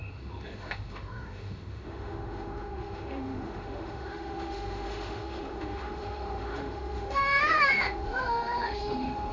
Gallus, Frankfurt, Deutschland - frankfurt, inside s-bahn train
Inside a S-Bahn - train arriving at station Galluswarte. The sound of the moving train and the atmosphere inside. A child talking and train announcemens.
soundmap d - social ambiences and topographic field recordings